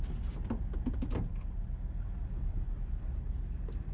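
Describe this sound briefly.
Boat engine running at low speed, a steady low rumble.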